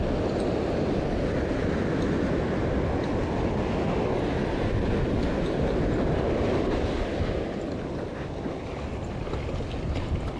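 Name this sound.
ocean surf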